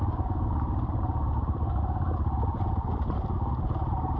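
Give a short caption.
Kawasaki KLX140 dirt bike's single-cylinder four-stroke engine running steadily as the bike rides along a rocky dirt trail.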